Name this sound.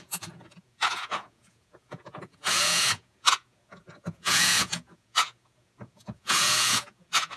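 cordless drill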